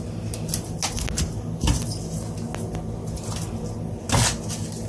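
Sliced onion being laid by hand over fish in a pot: a handful of short rustles and light clicks, over a faint steady low hum.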